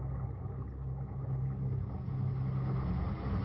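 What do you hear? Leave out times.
Loud soundtrack of a projection-mapping light show played over loudspeakers.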